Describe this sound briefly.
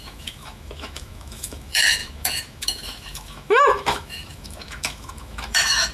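Metal fork scraping and clinking against a plate in a series of separate strokes as the last food is scooped up.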